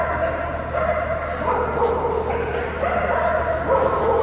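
A dog whining in drawn-out notes that shift in pitch, several in a row, over a steady low hum from the hall.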